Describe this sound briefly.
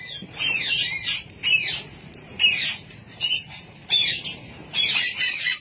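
Flock of sun conures and lovebirds calling over one another with harsh squawks and chirps.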